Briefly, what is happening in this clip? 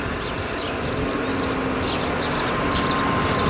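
A diesel railcar approaching, its engine and running noise growing steadily louder, with birds chirping throughout.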